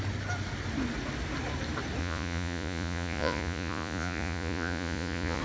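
A mixed flock of Canada geese and mallards calling on the water: scattered short honks and quacks, one louder call about three seconds in, over a steady low background rumble.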